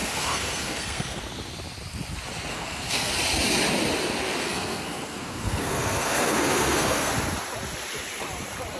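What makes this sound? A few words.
waves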